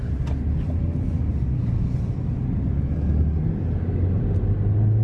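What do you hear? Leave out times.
Road noise inside a moving car.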